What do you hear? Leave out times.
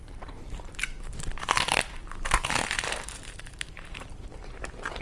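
Crunching bites and chewing of a toasted mac and cheese grilled cheese sandwich's crusty bread, heard close up.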